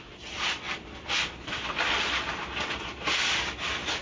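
Rustling and scraping of a cardboard box of dry bucatini pasta being handled, in a string of scratchy bursts that thickens in the second half, loudest a little after three seconds in.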